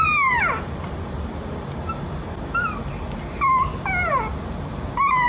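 Puppy whimpering: high-pitched whines that slide downward in pitch. There is a long one at the start, a few short squeaks and whines in the middle, and another long falling whine near the end.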